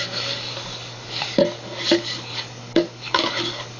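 Hollow plastic clacks from a ring-stacking toy as rings knock against its post and base: a few sharp knocks at irregular intervals, the loudest about one and a half seconds in and about three seconds in.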